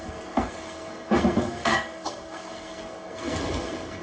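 Kitchen handling clatter: a few sharp knocks and clinks of containers and utensils on a counter, loudest about one and a half seconds in, then a short scraping rustle near the end, over a faint steady hum.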